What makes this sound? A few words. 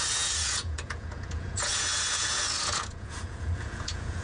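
power tool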